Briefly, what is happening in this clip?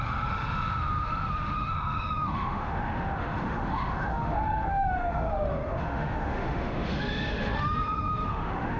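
Roller coaster riders screaming over the steady rumble of the Expedition Everest train on its track.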